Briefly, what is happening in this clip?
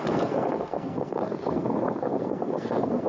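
Jet ski engines running nearby, a steady rumble with no pauses.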